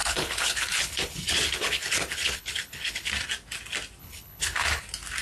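A sheet of colored origami paper rustling and crinkling in the hands as it is pinched, folded and creased flat, in a run of short, irregular, faint scratchy rustles.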